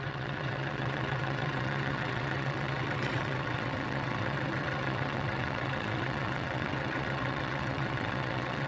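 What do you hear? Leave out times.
Case CX300D excavator's diesel engine idling steadily, with three faint clicks spread through.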